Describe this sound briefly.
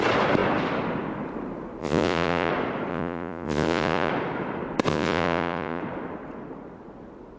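Raccoon Fireworks 'Mr. Right' 20-shot, 500-gram firework cake firing.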